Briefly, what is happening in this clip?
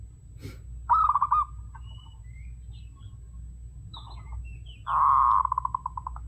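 Zebra dove cooing.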